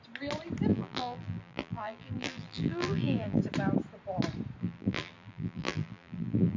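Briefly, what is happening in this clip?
Basketball being dribbled on asphalt.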